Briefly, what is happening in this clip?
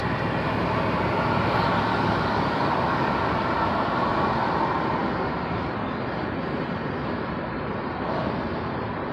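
Car cabin noise while driving.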